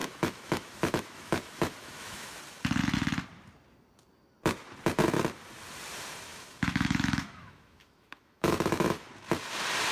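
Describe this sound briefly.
Consumer aerial fireworks going off: first a fast string of sharp bangs.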